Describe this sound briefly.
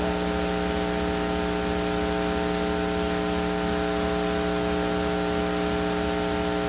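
Steady electrical hum made of several steady tones over a faint hiss, the blank soundtrack of a videotape between two programmes.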